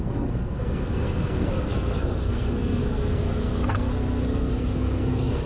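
Motorcycle engine running steadily while riding at about 45 km/h, with wind rumbling on the microphone.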